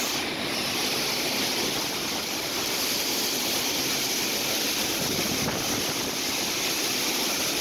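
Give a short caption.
Derecho windstorm winds rushing through thrashing trees with driving rain, a loud, steady rush that rises and falls a little with the gusts.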